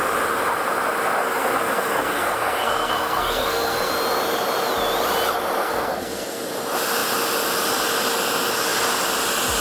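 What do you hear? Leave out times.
A vacuum cleaner runs steadily while a cordless drill bores a small pilot hole into the metal frame of a steering wheel, with a faint wavering whine.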